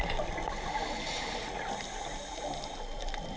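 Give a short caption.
Underwater sound of a scuba dive: a steady muffled rush of water with irregular bursts of bubbling from divers' exhalations through their regulators.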